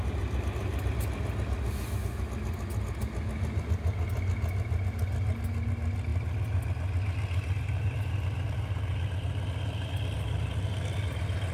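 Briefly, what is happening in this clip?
Aging General Electric GEA-class diesel-electric locomotive's engine running with a heavy low throb as it hauls a passenger train out of the station, the carriages rolling past on the rails.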